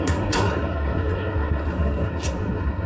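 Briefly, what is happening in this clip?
Half-boiled egg tapped against the rim of a bowl to crack its shell.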